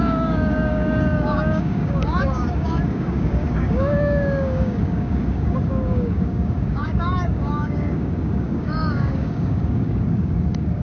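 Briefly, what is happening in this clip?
Automatic car wash dryer blowers heard from inside the car: a loud, steady rumble with a thin steady whine above it, as the air drives the water off the car.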